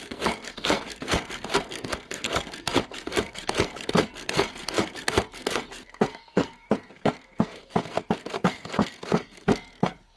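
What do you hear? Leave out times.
Manual food chopper working through onion.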